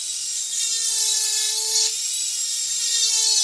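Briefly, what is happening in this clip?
Dremel rotary tool spinning a carving burr at high speed against wood, a steady high whine whose pitch sags several times as the burr bites in under load and picks back up as it eases off.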